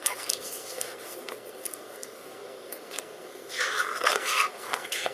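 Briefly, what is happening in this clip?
Paper pages of a sticker book being turned one after another: soft rustles and swishes of paper, a few short ones and two longer ones, with quiet gaps between.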